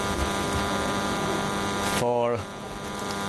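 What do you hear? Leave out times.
Steady electrical mains hum, a buzz with many even overtones, under a pause in a talk.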